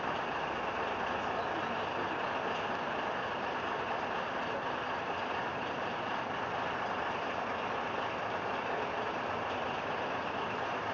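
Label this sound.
diesel locomotive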